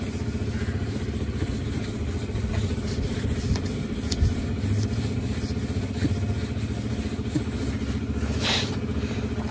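A steady low mechanical hum, like an idling engine, with a brief rustling hiss about eight and a half seconds in.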